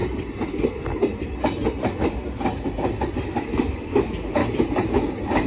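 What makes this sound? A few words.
freight train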